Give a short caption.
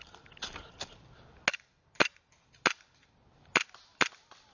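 Gas blowback airsoft pistols firing.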